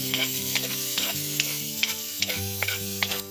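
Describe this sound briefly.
Minced garlic and onion sizzling in hot oil in a wok, with clicks of a metal spatula stirring.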